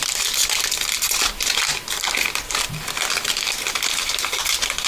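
Trading card pack wrappers being torn open and crinkled by hand, a dense run of small crackles and clicks.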